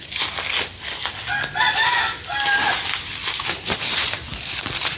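A rooster crows once, starting about one and a half seconds in and lasting over a second, over the crunch and rustle of footsteps through dry fallen banana leaves.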